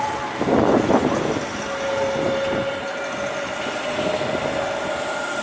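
Tram running on its rails: a louder rumbling clatter about half a second in, then a steady high whine that rises slightly in pitch.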